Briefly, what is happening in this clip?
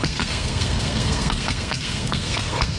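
Airsoft gunfire.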